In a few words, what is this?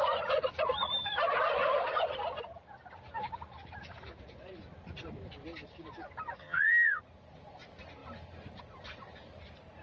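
turkey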